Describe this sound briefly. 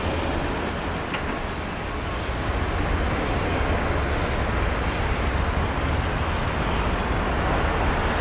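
Boeing 787-10 airliner's Rolls-Royce Trent 1000 jet engines: a steady jet roar through the approach, touchdown and rollout on the runway.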